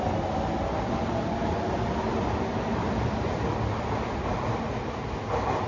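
Sotetsu electric commuter train pulling out of the station: a rumble of wheels on rail with a faint motor whine that rises slightly in pitch and then fades as the last car passes. A brief louder sound comes near the end.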